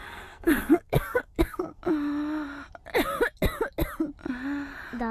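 An elderly woman coughing in two fits of several coughs each, with a long held groan between them.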